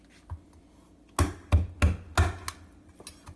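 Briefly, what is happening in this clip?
Kitchen knife cutting and chopping through a morwong's body and rib bones on a wooden cutting board: irregular sharp knocks of the blade hitting the board, some in quick runs of three or four, with softer scraping and cutting between them.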